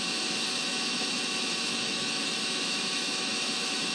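Steady hiss with a faint electrical hum, unchanging throughout: the background noise of the narration recording, with no other sound.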